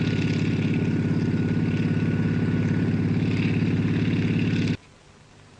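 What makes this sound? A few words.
engine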